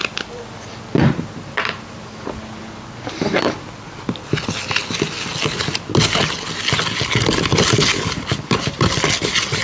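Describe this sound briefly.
Metal fork stirring and scraping a baking soda and lemon juice paste against a plastic tub. A few scattered clicks and knocks come first.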